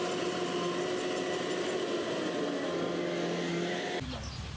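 A motor running steadily, a mechanical hum with several held tones that starts suddenly and cuts off about four seconds in.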